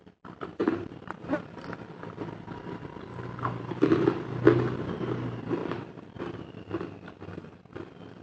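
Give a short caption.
A person chewing and biting food close to the microphone: irregular runs of short crunching clicks.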